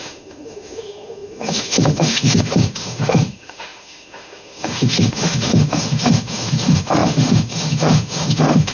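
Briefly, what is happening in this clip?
Stone roller worked back and forth over a flat grinding stone, crushing shallots, garlic and fennel seeds into a masala paste. It goes in runs of quick rasping strokes broken by a few short pauses.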